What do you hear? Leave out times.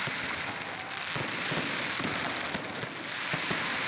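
Aerial fireworks display: many sharp bangs from shells bursting in quick succession.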